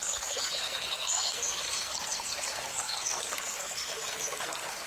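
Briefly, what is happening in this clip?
Water of a small stream trickling and splashing over rocks, running steadily. Birds call above it now and then with short high chirps.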